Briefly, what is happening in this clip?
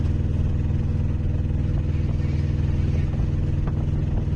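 Engine and road noise of a moving vehicle heard from inside it, steady and low.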